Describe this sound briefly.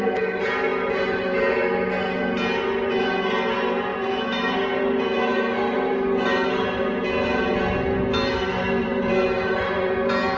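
Church bells in a bell tower ringing together in a continuous peal, the strokes of several bells overlapping without a pause.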